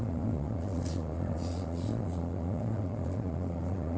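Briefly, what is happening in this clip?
A steady low hum throughout.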